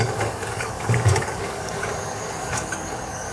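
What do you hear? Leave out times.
Komatsu crawler excavator's diesel engine running steadily as it digs.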